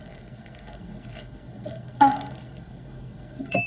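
Small plastic craft beads clicking faintly as they are handled and threaded by hand, with a sharp ting about two seconds in and a short, bright ringing ding near the end.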